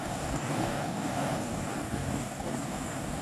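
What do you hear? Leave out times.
Handheld gas torch burning with a steady blue flame as it singes the skin of a plucked turkey.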